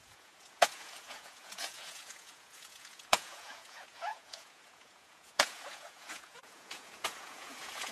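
A broad-bladed knife chopping into a banana plant's trunk: three sharp blows about two and a half seconds apart, then a lighter one near the end.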